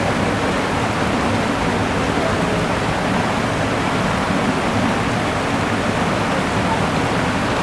Chem. des Teppes, Aix-les-Bains, France - cascade du Sierroz
Sous le Pont Noir, pont ferroviaire qui enjambe le Sierroz au débit très moyen en cette saison.
Auvergne-Rhône-Alpes, France métropolitaine, France, July 2022